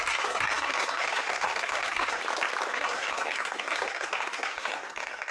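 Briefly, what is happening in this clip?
Audience applauding.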